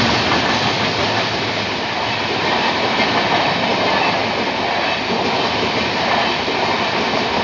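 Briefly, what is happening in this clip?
WDP4D diesel-electric locomotive's 16-cylinder two-stroke EMD engine drones as it passes close by at speed.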